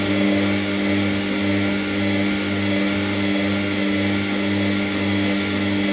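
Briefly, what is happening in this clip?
Samsung WF80 front-loading washing machine running with a steady motor hum as the drum turns at slow spin speed, the laundry pinned against the drum wall.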